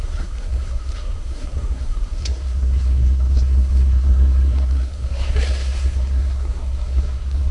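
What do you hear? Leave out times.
Air handler's blower running with a low, uneven rumble, its blower wheel loose on a failed hub so the unit vibrates hard.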